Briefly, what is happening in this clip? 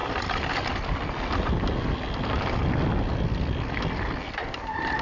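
Mountain bike riding down a dirt trail: tyres rolling over packed earth and wind buffeting the camera microphone, with sharp knocks and rattles from the bike over bumps.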